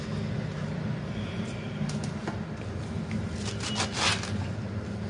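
Hands rustling and gathering a bunch of fresh fenugreek (methi) leaves on a wooden chopping board, with short scraping rustles about two seconds in and again around four seconds, over a steady low hum.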